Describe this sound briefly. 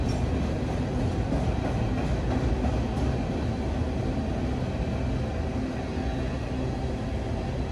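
Empty open-top rock hopper cars of a freight train rolling steadily past: a loud, continuous rumble of steel wheels on the rails.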